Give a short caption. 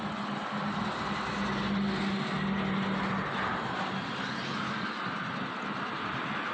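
Steady vehicle noise with a low hum, without breaks.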